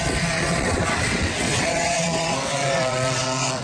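Several dirt bike engines revving, their pitch rising and falling.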